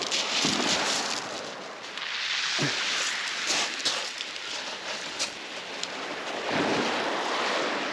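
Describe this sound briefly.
Small waves breaking and washing over a shingle beach.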